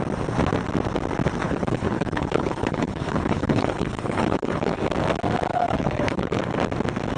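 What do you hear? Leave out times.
Heavy wind buffeting on the microphone of a RIB running fast, over the boat's engine and water rushing past the hull.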